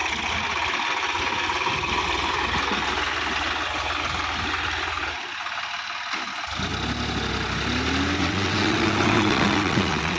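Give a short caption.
Sonalika DI-50 RX tractor's diesel engine running as the tractor churns through deep mud.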